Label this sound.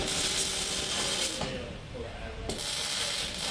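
metal saw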